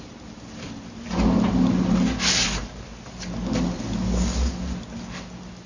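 Rustling and sliding of vinyl record sleeves being handled as a picture disc is taken out, with a brighter swish about two and a half seconds in.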